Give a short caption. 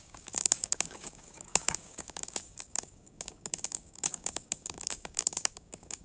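Wood campfire crackling with dense, irregular sharp pops and snaps over a steady high hiss.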